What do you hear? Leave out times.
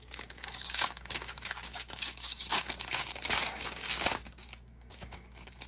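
A Bowman Platinum trading card pack wrapper being torn open and crinkled.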